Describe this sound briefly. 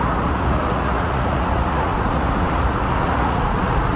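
Steady din of city road traffic, a continuous rumble with no pauses, swelling in the bass now and then as heavier vehicles pass.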